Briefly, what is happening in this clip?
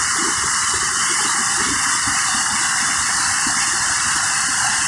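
Creek in flood after heavy thunderstorm rain.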